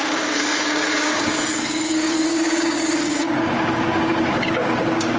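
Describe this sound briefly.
Wood lathe spinning a glued-up wooden blank while a turning tool cuts a tenon into it: a steady scraping hiss of the cut over the lathe's hum.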